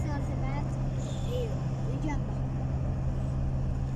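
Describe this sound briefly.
Steady engine and road drone heard from inside a moving vehicle at highway speed, with faint voices in the background.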